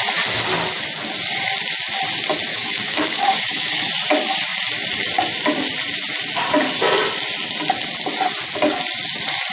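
Hot oil sizzling in a frying pan around crisp-fried potato slices and spices, as a spatula stirs and turns them, with occasional short taps and scrapes of the spatula on the pan.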